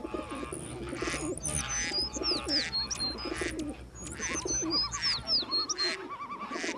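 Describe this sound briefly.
Recorded bird chorus: many birds calling over one another, with repeated low calls beneath quick high chirps.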